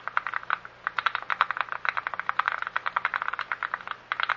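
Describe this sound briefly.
Typing on a lubed and assembled TX66 custom mechanical keyboard.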